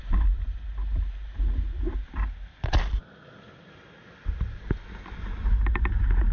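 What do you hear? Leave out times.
Irregular knocks, clicks and rattles as gear is strapped and handled on a bicycle.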